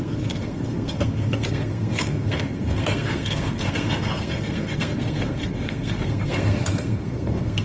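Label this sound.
autoclave parts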